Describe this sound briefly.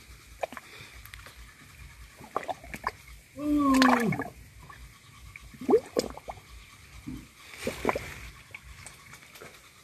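Wet mud and muddy water squelching and sloshing as a hand digs down into a flooded mud burrow, with scattered sharp wet slaps.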